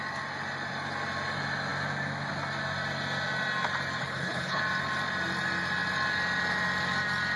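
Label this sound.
tractor engine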